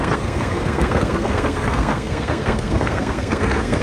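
Loud, rumbling wind buffeting on the microphone while riding a moving bike, with no steady tone standing out.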